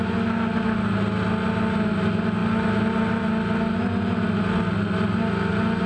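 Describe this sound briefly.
DJI Phantom quadcopter's electric motors and propellers running steadily in flight, heard close up from the GoPro mounted on it.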